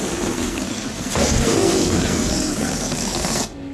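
Electric balloon pump running and blowing air, a steady rushing whir that grows louder about one and a half seconds in and cuts off sharply near the end.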